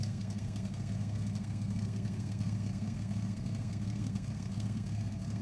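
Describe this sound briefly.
Old Ford pickup truck idling at its tailpipe, a steady low exhaust note that does not change, the engine still warming up after a cold start.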